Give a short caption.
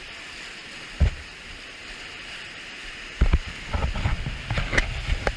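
Whitewater rapids rushing steadily around an inflatable raft.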